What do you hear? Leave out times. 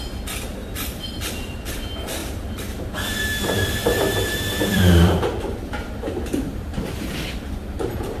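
Hand-operated chain hoist being worked under the load of a car, its chain clinking and rattling in quick irregular clicks.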